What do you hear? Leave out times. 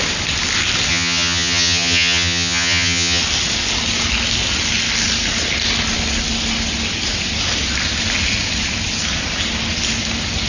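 Water dripping and trickling in a wet brick tunnel: many small drops and splashes over a steady watery hiss, with a faint low hum underneath.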